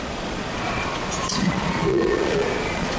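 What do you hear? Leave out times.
A paper banknote being folded and creased by hand: scattered crisp crackles and snaps of the stiff paper.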